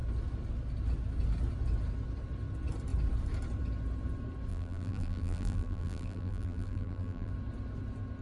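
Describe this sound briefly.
Scania double-decker coach cruising on the highway, heard inside the upper-deck cabin: a steady low rumble of engine and road with a faint steady whine, and light clicks and rattles now and then.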